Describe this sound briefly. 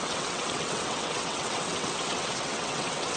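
Steady rain falling, an even hiss that holds without a break or rise.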